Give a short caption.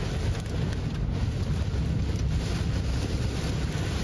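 Heavy rain pelting a moving car's roof and windscreen, heard from inside the cabin: a dense, steady patter of drops over the low rumble of tyres on the flooded road.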